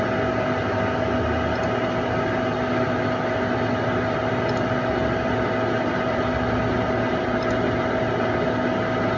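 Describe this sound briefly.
Steady hum and hiss from a running rack of 1965 HP microwave test instruments, with a constant mid-pitched tone and fainter steady tones over the noise.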